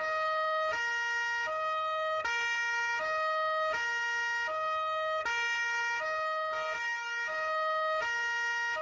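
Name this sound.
police siren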